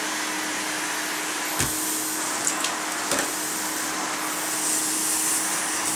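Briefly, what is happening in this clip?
Electrolux Super J canister vacuum running steadily as its nozzle is worked over the floor.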